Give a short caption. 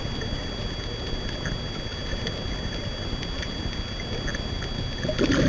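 Scuba diver's regulator breathing heard through an underwater camera.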